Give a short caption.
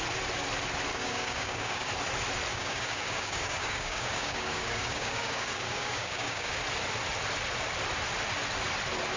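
Water from a backyard pool's boulder waterfall and spa spillover pouring and splashing into the pool, a steady rushing splash.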